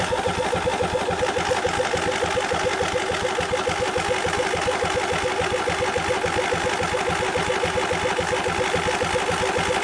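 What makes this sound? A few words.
engine cranking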